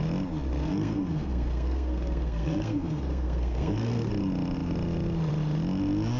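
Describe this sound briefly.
Evolution 10cc two-stroke gas engine of a large RC Piper J3 Cub, heard close from under the wing. The throttle is blipped up and down several times.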